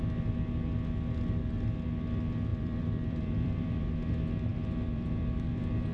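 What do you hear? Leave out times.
Cabin noise of a Boeing 737-800 taxiing: a steady rumble with the even hum and whine of its CFM56-7B jet engines at low taxi power.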